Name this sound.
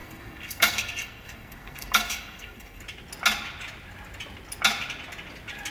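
weight stack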